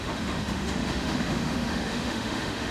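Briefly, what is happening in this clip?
Cars of a mixed-manifest freight train rolling past: a steady rumble of steel wheels on the rails, with faint high tones running through it.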